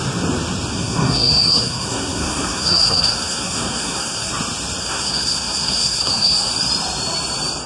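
R68 subway train rolling into an elevated station and slowing, its wheels rumbling on the rails. High-pitched brake squeals come in short bursts, then a longer squeal near the end. The sound cuts out for a moment just before the end.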